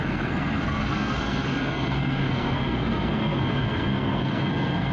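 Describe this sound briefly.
LA Metro light-rail train moving alongside an underground station platform: a loud, steady rumble of wheels on rail with several high, steady tones over it.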